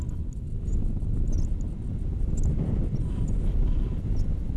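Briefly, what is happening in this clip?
Wind buffeting the camera microphone during a tandem paraglider flight: a loud, low rumble that swells and dips.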